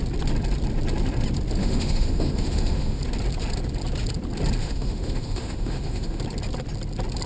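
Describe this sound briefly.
Steady low rumble heard inside a vehicle driving on an unpaved gravel road: tyre and road noise with the engine running underneath.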